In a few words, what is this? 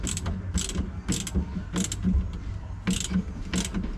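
ratchet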